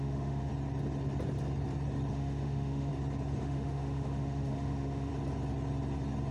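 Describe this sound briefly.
Truck engine running steadily under way, its exhaust loud because the exhaust flex pipe has burst and it now runs like a straight pipe.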